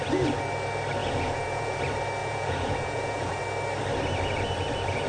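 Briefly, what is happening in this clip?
Creality CR-10 3D printer running a print: its stepper motors sing in short, level, beep-like tones that change pitch as the print head moves, over the steady whir of its cooling fans.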